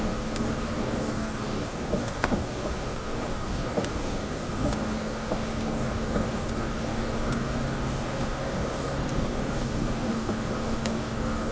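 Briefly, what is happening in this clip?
Masala paste frying in a pan: a steady sizzling hiss over a faint steady hum, with scattered light clicks from a metal spatula stirring it.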